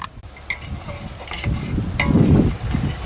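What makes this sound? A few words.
ladle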